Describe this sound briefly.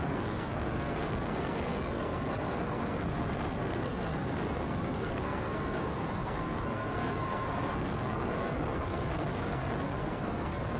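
A Honda Shadow V-twin motorcycle ridden at a steady cruising speed. The engine runs under loud, steady wind and road noise on a bike-mounted microphone, with a faint steady whine throughout.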